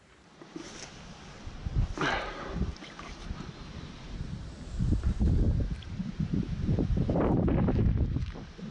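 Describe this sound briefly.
Low rumbling and bumping handling noise on a close camera microphone while a jack pike is held upright in the canal water to recover before release.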